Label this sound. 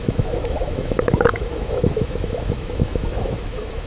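water splashing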